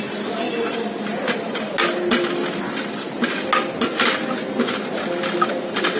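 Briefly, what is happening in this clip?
Wooden spatula stirring in a large metal pan, knocking against it several times.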